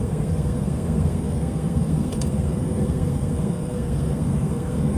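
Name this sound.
keyboard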